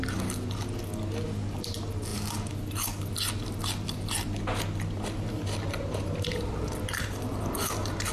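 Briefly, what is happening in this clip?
Close-up mouth sounds of biting and chewing chewy braised beef skin.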